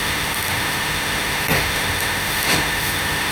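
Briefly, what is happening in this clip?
K'nex plastic rods and connectors clicking as they are snapped together by hand: sparse, irregular sharp clicks.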